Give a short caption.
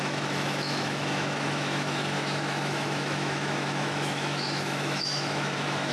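Steady low electrical hum of a room appliance, with a few short, faint high squeaks scattered through.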